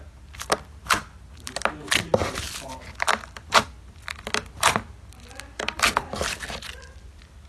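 Purple slime with gold beads in it being poked and pressed with fingertips, giving a string of sharp clicking pops and crackles about once or twice a second that stop about six and a half seconds in.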